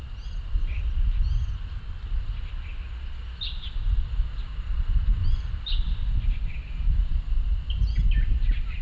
National Chi Nan University, Puli Township - Under the tree
Under the tree, Bird calls, Insect sounds
Puli Township, Nantou County, Taiwan, 30 April 2015